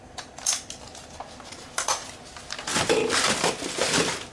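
Small, sharp clicks from handling a Canon Rebel XS DSLR as its new battery is put in, followed about three seconds in by a second and a half of crinkling handling noise.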